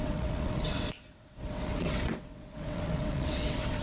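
Sharp little metal clicks of steel needle-nose pliers and a cotter pin being worked into a tight hole in a winch part: one click, then two close together about a second later, and a brief scrape near the end, over a steady background hum.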